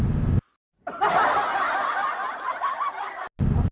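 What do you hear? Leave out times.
Low vehicle rumble that cuts out abruptly.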